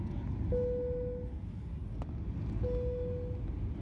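Airliner cabin noise on descent: a steady low rumble of engines and airflow. Two short, matching chime-like tones sound about two seconds apart, with a single click between them.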